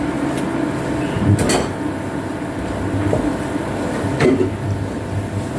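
Steady kitchen hum with two short sharp knocks, the louder one about four and a half seconds in.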